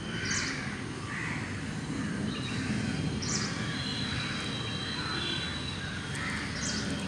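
Outdoor ambience with birds calling: a short high call repeats about every three seconds among softer calls, over a steady low rumble.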